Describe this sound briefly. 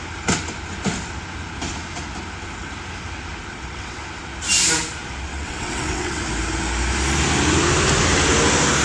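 Garbage truck with a McNeilus front-loading body and Curotto-Can arm running at the curb. The engine revs up and back down, the way a refuse truck's engine speeds up to drive the arm hydraulics.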